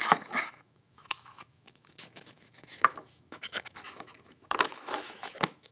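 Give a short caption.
Toy packaging being opened by hand: crinkling, tearing and scratching with sharp clicks, in irregular bursts separated by short pauses.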